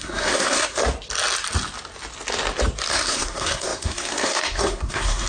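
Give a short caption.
Glossy slime mixed with soft clay being kneaded and squeezed by hand: a wet, crackly squishing with irregular clicks and a few louder pops.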